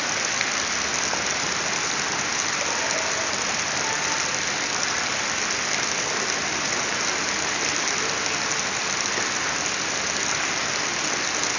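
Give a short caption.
Steady splashing of a stream of water pouring from a pipe into a pool, an even, unbroken rush.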